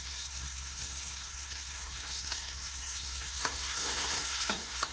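Chopped onion and fennel seeds sizzling steadily in hot oil in a non-stick kadai. In the second half a spatula stirs them, the sizzle grows a little louder, and the spatula scrapes the pan a few times.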